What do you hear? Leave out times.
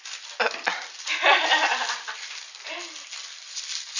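Packaging of herbal infusion sachets being worked open by hand: a small cardboard box is pulled apart and the wrapped sachet strip rustles and crinkles in irregular bursts.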